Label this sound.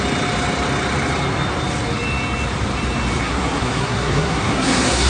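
bus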